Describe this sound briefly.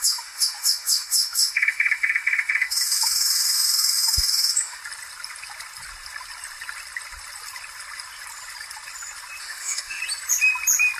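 Small birds chirping and trilling.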